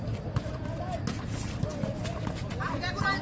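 Volleyball rally: several sharp slaps of hands and arms striking the ball, spaced roughly half a second to a second apart, with players calling out near the end.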